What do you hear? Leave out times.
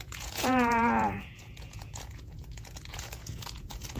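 Plastic candy wrapper crinkling and crackling in the hands as it is worked at, a packet that is hard to get open.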